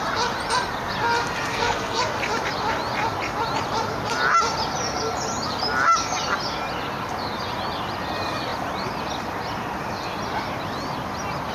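Adult swan calling twice, two short honks about a second and a half apart, over a background of faint high chirps.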